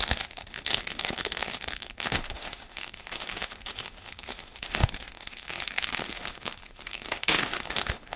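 Plastic packaging crinkling and rustling as it is handled, a continuous run of crackles with a few louder crunches.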